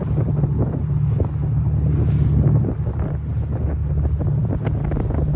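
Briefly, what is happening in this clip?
Boat's diesel engine running with a steady low drone while wind buffets the microphone.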